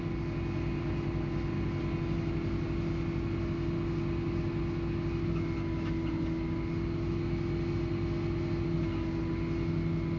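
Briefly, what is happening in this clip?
Rebuilt Edmiston hydraulic circular sawmill running, its power unit and hydraulics making a loud, steady drone.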